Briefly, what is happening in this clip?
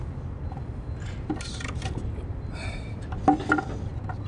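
Metal tools and hardware clinking and knocking while the stairs are being rebuilt.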